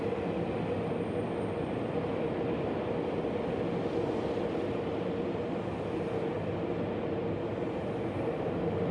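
Yokohama Minatomirai Railway Y500-series electric train pulling out, its cars rolling past close by with a loud, steady rumble and a steady hum-like tone.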